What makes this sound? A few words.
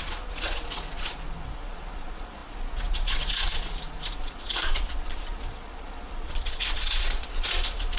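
foil wrapper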